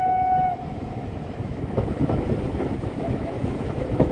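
LMS 4F steam locomotive's whistle holding one steady note that cuts off under a second in, then the train running on the rails with a steady rumble and two sharp wheel knocks, about two seconds in and near the end.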